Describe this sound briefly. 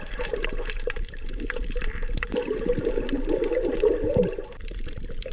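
Moving water, with a steady low rumble under many fine crackles and clicks.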